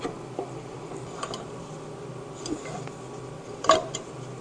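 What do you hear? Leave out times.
Scattered light metallic clicks and taps as the magneto flywheel of a Polaris Indy snowmobile engine is turned and handled by hand.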